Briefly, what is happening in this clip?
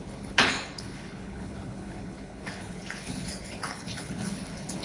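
Chrome sink-mixer fittings clinking and tapping as they are fitted onto the wall tap leg above a stainless-steel sink.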